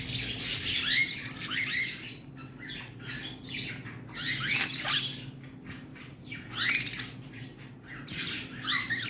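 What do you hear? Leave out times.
Budgerigars chattering: a busy stream of short, quick chirps and warbles, with a few thumps scattered through.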